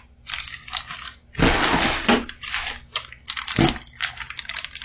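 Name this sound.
plastic bag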